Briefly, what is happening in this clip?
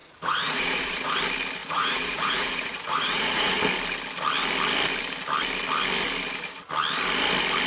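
Sewing machine running as it stitches a folded bias strip into piping.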